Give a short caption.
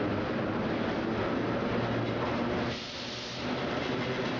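Vintage R1/9 subway train running past the platform: a steady rumble of wheels and motors on the rails.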